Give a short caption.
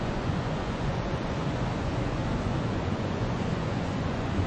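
Urami-no-taki waterfall heard close up: falling water making a steady, loud, even rush.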